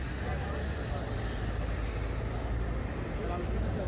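Crowd of pedestrians on a busy city street: scattered chatter of passers-by over a steady low rumble of traffic.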